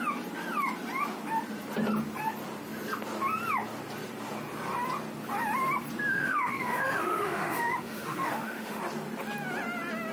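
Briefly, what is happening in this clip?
Newborn Rottweiler puppies squeaking and whimpering while they nurse: many short, high cries that slide up and down, overlapping one another.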